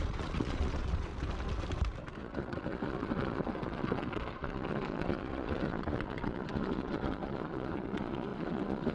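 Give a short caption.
Knobby tyres of a Sur Ron X electric dirt bike crunching and rattling over loose rock on a bumpy downhill, with the bike's suspension working.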